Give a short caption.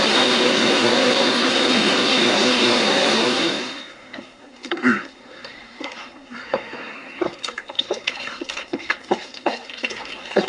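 A 6-inch bench buffer with a Scotch-Brite wheel runs steadily.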